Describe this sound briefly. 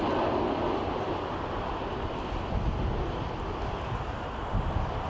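Jet engine noise of airliners on final approach.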